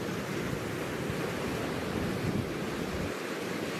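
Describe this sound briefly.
Sea waves breaking and washing over a rocky, pebbly shore, a continuous rush that swells and eases, with wind buffeting the microphone.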